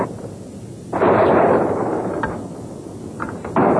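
Film-soundtrack explosions from TNT and gasoline drums being set off: a sudden loud blast about a second in that dies away over a second or so, and another sharp blast near the end.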